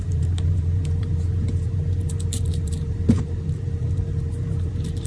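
Small metal model-kit parts faintly clicking and clinking as they are handled and fitted together, with one sharper click about three seconds in, over a low steady hum.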